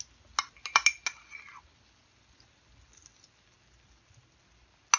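A metal spoon clinking against a small bowl while ladling melted ghee: a quick run of clinks about a second in, the last one ringing briefly, then a single clink near the end.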